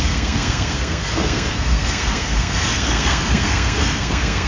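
ICF passenger coaches rolling past at low speed as the train pulls out. There is a steady low rumble of wheels on rail, with a few faint clacks over the rail joints.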